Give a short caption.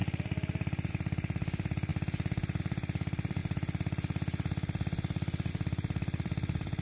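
Small engine-driven water pump running steadily with a fast, even chugging.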